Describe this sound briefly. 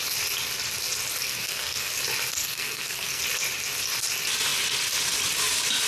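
Chuck roast searing in hot oil in an Instant Pot's inner pot on the sauté setting.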